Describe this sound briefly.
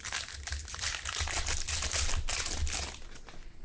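Trading-card pack wrappers being torn open and crinkled, and the cards inside being handled.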